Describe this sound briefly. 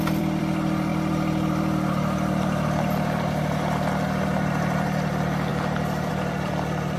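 John Deere 1023E compact tractor's three-cylinder diesel engine running steadily as the tractor drives off, growing gradually fainter as it moves away.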